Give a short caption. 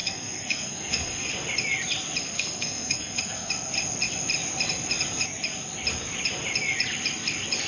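A steady, high-pitched insect chorus with a fast, even pulsing trill.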